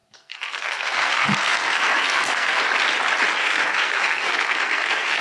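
Audience applauding at the close of a talk: the clapping starts about half a second in, builds within a second, then holds steady and dense.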